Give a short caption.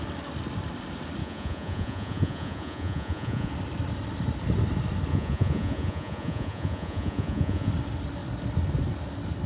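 Small snow-sweeping vehicle with a rotary brush running, its engine a steady low hum.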